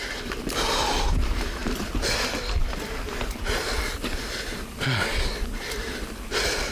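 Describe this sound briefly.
Niner Jet 9 RDO full-suspension mountain bike ridden over a dirt singletrack, with tyre rumble, wind on the microphone and scattered knocks and rattles from the bike over bumps.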